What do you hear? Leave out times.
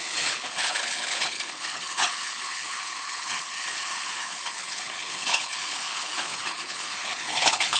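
A battery-powered toy Thomas engine running on plastic track: the steady whir of its small motor, with frequent sharp plastic clicks and clinks.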